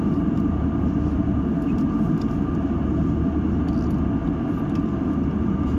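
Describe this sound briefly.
Cabin noise of an Airbus A320-family jet airliner in flight: a steady, even low roar with faint steady hum tones riding above it.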